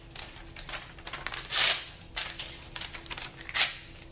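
A sheet of paper being torn up by hand: several short ripping sounds, the longest about two seconds in and a sharp one near the end.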